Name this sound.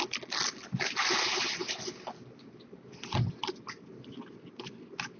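trading cards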